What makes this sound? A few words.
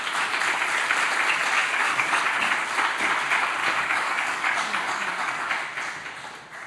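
applause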